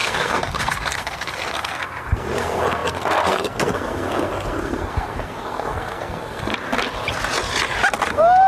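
Skateboard wheels rolling over concrete, with scattered clacks and knocks of the board. Near the end a high, held tone lasts about two seconds and then drops away.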